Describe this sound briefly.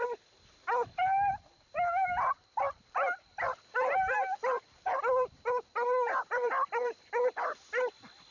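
Two beagles baying as they trail a rabbit's scent in a brace trial.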